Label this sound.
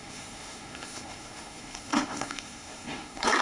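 paintballs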